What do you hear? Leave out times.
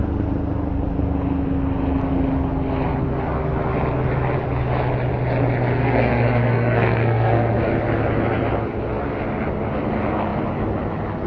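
Convoy of heavy military trucks driving past, their engines running with a steady low drone and tyre noise.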